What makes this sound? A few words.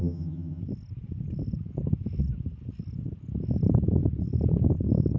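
cricket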